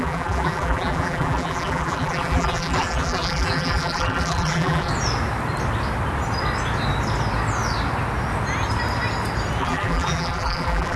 The Poplars Roseworth Avenue The Grove Stoneyhurst Road West Stoneyhurst Road The Quarry Park
Above the traffic noise of Matthew Bank
two women watch their children play
A man limps slowly by
perhaps anticipating icy steps to come
Blackbirds toss the leaf litter
beneath the ash trees
Small birds move through the trees and bushes
on the other side of the park